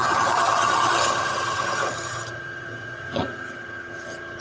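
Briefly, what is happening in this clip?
Bench drill press running, its Forstner bit boring holes through a walnut board: a steady motor hum with three bouts of louder cutting noise, the last the loudest.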